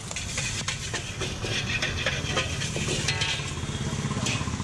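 Knife cutting carrot against a wooden board: scattered light clicks and scrapes of the blade. Under it runs a steady low engine hum.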